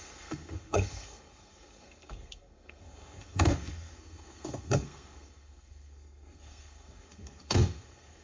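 Small wooden cabinet door under a bathroom sink opened and shut by hand, giving four sharp knocks and clunks; the loudest come a little under four seconds in and again near the end. A soft hiss runs through the first couple of seconds.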